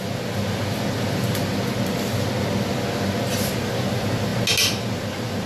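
Metal spatula clinking and scraping in a metal kadai of chicken pieces, with one sharp clink near the end, over a steady low hum.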